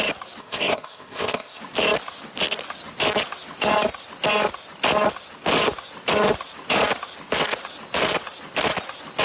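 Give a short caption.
High-speed open-cam paper cup making machine running.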